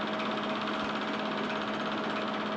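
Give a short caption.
Film projector running: a steady motor whirr with fast, even mechanical clatter and a constant hum.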